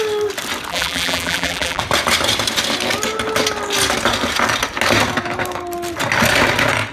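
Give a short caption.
Plastic Mega Bloks building pieces clicking and clattering on a table as they are handled and tipped out, mixed with plastic bag crinkling.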